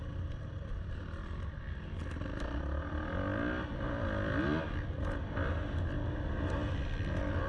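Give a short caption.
Dirt bike engine running under load off-road, its pitch rising and falling as the throttle is worked, over a heavy low rumble.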